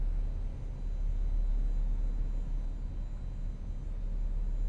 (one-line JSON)
{"title": "Charleroi, Belgium - Industrial soundscape", "date": "2018-08-15 07:45:00", "description": "Industrial soundscape near the Thy-Marcinelle wire-drawing plant. Near the sluice, in first a bulldozer loading slag, after a boat entering (and going out) the sluice. The boat is the Red Bull from Paris, IMO 226001090.", "latitude": "50.41", "longitude": "4.43", "altitude": "100", "timezone": "GMT+1"}